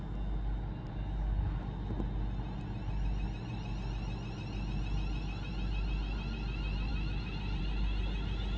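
Railway train running at the station: a steady low rumble with a thin high whine, and a fine rapid high flutter joining in about two and a half seconds in.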